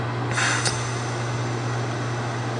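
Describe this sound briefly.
TIG welding arc running steadily as an exhaust hanger rod is welded onto the exhaust pipe: an even buzzing hum under a hiss, with a few brief louder crackles along the way.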